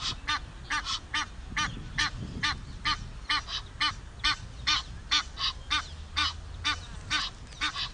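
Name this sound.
goose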